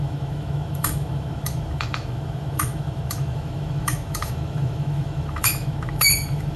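Scattered small clicks and taps as a circuit board and its wiring are pressed and fitted into an Armand Prospector metal detector's control box, over a steady low hum. The two sharpest clicks come near the end.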